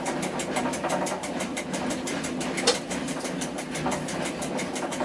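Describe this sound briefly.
Train's engine running steadily, heard from the driver's cab.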